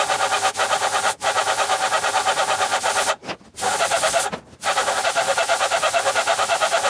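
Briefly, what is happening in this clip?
Graco airless paint sprayer running while spraying, its pump pulsing fast and regularly under a steady pitched whine. The sound cuts out abruptly several times.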